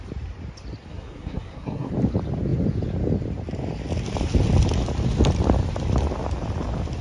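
Wind buffeting the phone's microphone in uneven gusts, a low rumble that grows stronger about halfway through.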